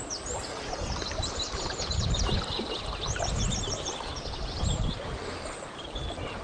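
Small songbirds singing quick runs of high, repeated notes, with wind gusting on the microphone.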